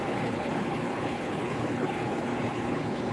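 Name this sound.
ventilation fan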